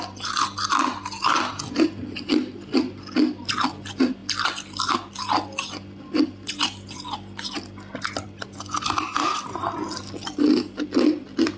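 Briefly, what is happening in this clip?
Hard clear ice being bitten and chewed.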